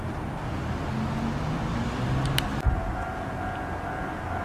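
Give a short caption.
Street traffic.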